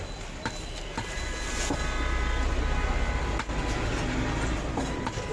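Heavy butcher's cleaver chopping goat meat on a wooden log chopping block: about seven sharp knocks at irregular intervals, the loudest a little under two seconds in, over a steady low rumble.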